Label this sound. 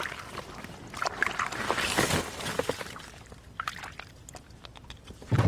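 hands in water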